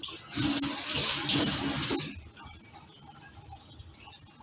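Water running from a kitchen tap for about two seconds, then turned off.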